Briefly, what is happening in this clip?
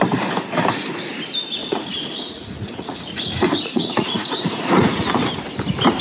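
Irregular knocks and clicks from a pack mule's load of leather panniers being handled and adjusted by hand, with small birds chirping high in the background.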